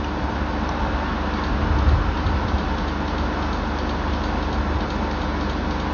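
Steady background room noise: a low rumble with a faint steady hum over it, swelling slightly about two seconds in.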